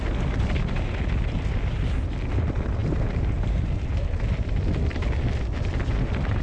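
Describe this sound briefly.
Steady, loud rumble of wind buffeting the microphone and mountain-bike tyres running over a dirt singletrack descent, with the bike rattling over the bumps.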